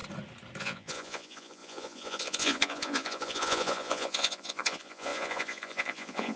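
Quick small metallic clicks and rattling as a screw is fumbled into place and started with a nut driver on a furnace flame sensor's mount, metal tapping against the sheet metal. The clicking gets busier and louder about two seconds in.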